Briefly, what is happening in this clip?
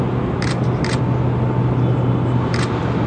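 Steady hum of the dockside crane's machinery holding the X-47B aloft.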